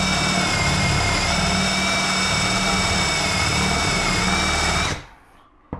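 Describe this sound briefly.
JPT 21V brushless cordless drill boring a 16 mm hole through a wooden plank, its motor whining at a steady pitch.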